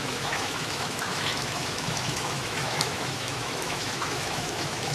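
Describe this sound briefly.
Heavy rain falling steadily on leafy trees: an even hiss with many separate drop hits scattered through it.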